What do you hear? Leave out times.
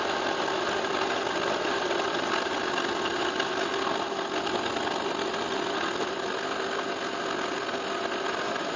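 CNC milling machine cutting a plastic sheet: a steady motor hum with a constant hiss from the stepper motors driving the axes.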